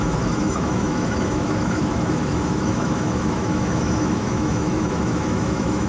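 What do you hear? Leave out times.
Steady low background hum with a faint constant tone in it, unchanging throughout.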